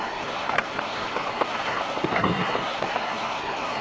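Kananaskis River water rushing steadily past rocks, with scattered light ticks and a soft low thump about halfway through.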